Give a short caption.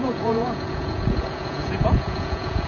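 A new tractor-driven baler running, its mechanism turning with a loud, steady mechanical sound.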